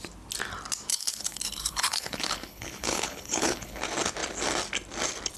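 Potato chips crunched and chewed close to the microphone, a run of crisp crackling bites.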